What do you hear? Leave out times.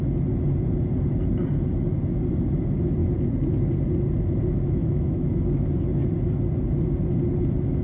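Steady cabin noise inside a Boeing 737-800 on descent: the rumble of its CFM56-7B turbofan engines and air rushing past the fuselage, with a faint steady high whine above it.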